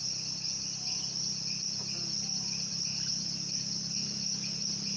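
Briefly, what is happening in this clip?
Tropical rainforest insect chorus: a steady high buzz.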